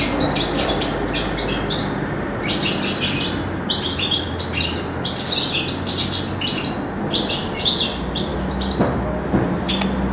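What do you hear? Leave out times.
A canary singing.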